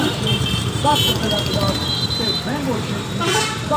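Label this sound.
vehicle horn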